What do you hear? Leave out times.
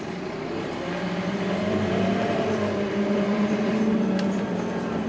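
Scania OmniLink single-deck bus's engine and drivetrain heard from inside the passenger cabin, a steady hum that rises in pitch and grows louder as the bus pulls away.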